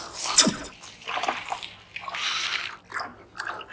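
Water splashing and sloshing in a bucket of live minnows as they are grabbed out by hand, in short irregular bursts.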